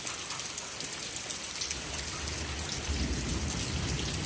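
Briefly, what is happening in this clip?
Rain falling steadily as a hailstorm dies down, with scattered sharp drop ticks.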